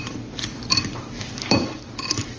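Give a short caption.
A fork stirring softened butter and sugar together in a small bowl, with irregular clinks and scrapes of the fork against the bowl.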